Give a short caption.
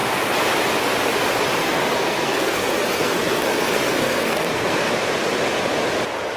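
Breaking ocean surf.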